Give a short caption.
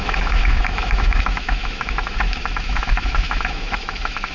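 Mountain bike riding over packed snow: a steady crunching hiss from the tyres, shot through with many small clicks and rattles from the bike, over a fluctuating low rumble of wind on the microphone.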